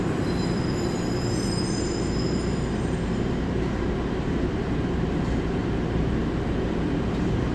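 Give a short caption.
Denver airport's automated underground train running through its tunnel, heard from inside the car: a steady rumble and rush.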